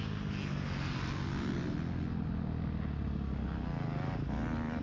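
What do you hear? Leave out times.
Motocross bike engine revving up and down as it is ridden hard around a dirt track, heard close up from a camera mounted on the bike.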